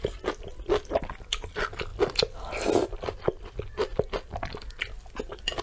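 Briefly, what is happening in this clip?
Close-miked eating of spicy soupy instant noodles: wet slurps as the noodles are sucked up, with chewing and smacking mouth clicks between.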